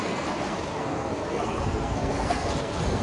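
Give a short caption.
Ganges river water rushing and lapping close to the microphone in a steady wash.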